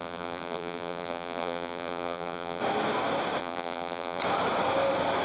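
Crickets chirring steadily, a faint, unbroken high-pitched trill.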